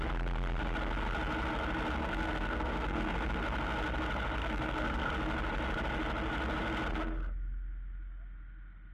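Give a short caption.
Aprilia Tuono motorcycle engine idling steadily with the bike standing still.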